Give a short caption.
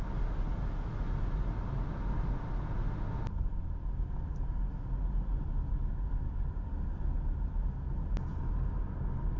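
Car on the road, heard from inside the cabin: a steady rumble of engine and tyres with road hiss.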